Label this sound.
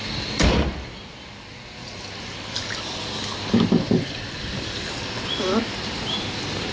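knocking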